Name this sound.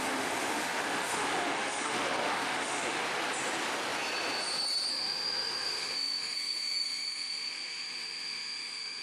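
train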